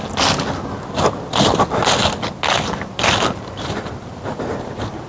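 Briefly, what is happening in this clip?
Footsteps crunching through dry fallen leaves, quiet and irregular, with short pauses between groups of steps.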